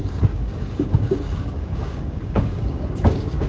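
Indian Railways express passenger coach running slowly on the track just after departure: a steady low rumble of wheels on rail with a few irregular knocks.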